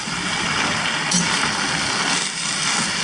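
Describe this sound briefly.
Chopped snake gourd sizzling in a steel kadai as a metal spatula stirs the spice powders through it, scraping the pan a few times.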